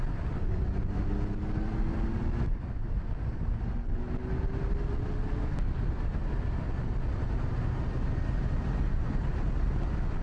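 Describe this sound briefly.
Kawasaki Versys 1000 inline-four engine pulling under acceleration on the open road, over a steady rush of wind and road noise on a helmet-mounted microphone.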